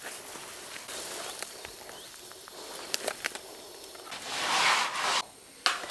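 Leafy garden plants rustling and a few light clicks as vegetables are picked by hand, over a steady outdoor hiss, with one louder rustling swish lasting about a second in the second half.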